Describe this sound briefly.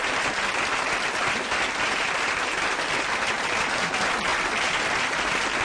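Live audience applauding steadily.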